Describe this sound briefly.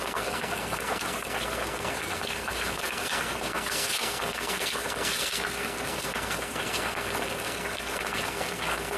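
Thick pork-bone soup bubbling at a full boil in two large stainless-steel stockpots, a steady crackling bubble. A faint steady hum runs under it for the first two-thirds, and a few sharp clicks stand out.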